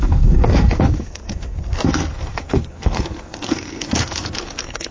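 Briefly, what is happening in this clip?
Wind buffeting the microphone, with a string of clicks, rattles and rustles from hands handling bait and tackle on a plastic kayak while a bait fish is taken out of a bucket and rigged.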